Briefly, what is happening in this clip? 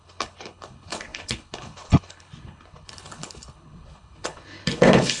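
Scissors making a run of short, crisp snips while trimming a glittered sheet away from a clay piece.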